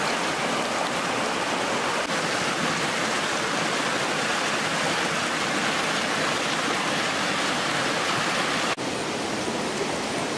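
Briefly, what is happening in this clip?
Stream water rushing steadily over rocks, a constant hiss.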